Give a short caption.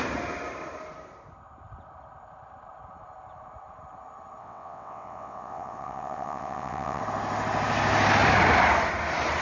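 Passenger trains passing at speed on a main line.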